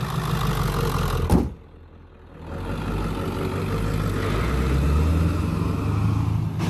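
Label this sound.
truck engine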